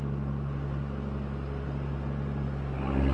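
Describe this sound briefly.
John Deere 1410D forwarder's 6.8-litre diesel engine (the older, loud pre-Eco3 version) running steadily under working load.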